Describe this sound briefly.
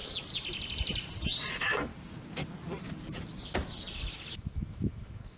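A bird singing rapid, high-pitched trills in three stretches.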